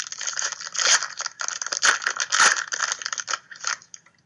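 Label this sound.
foil wrapper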